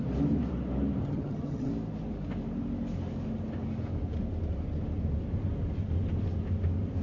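Volkswagen Caddy 2.0 engine and road noise heard from inside the cabin as the van drives slowly, a steady low hum.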